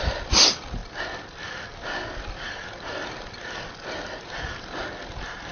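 Road bike climbing, heard from the rider's camera: steady wind noise on the microphone with a regular pulsing about twice a second, and a short sharp rush of air about half a second in.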